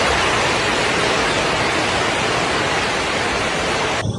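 Torrential storm rain driven by strong wind, a dense, steady wash of noise. It cuts off abruptly about four seconds in, replaced by a quieter low rumble.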